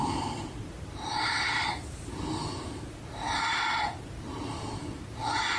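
A woman doing Bhastrika bellows breathing at a slow pace: softer breaths alternate with stronger, forced ones, with a strong breath about every two seconds, three times in all. The stronger breaths are the active exhale that pulls the belly back, and the softer ones are the relaxed inhale.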